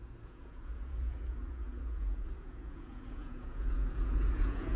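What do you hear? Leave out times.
A car drives past on the street.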